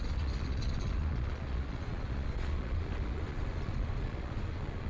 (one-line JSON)
{"title": "中山區行仁里, Taipei City - In the Street", "date": "2014-01-20 14:51:00", "description": "walking In the Street, Traffic Sound, Being compiled and ready to break the market, Binaural recordings, Zoom H4n+ Soundman OKM II", "latitude": "25.07", "longitude": "121.54", "timezone": "Asia/Taipei"}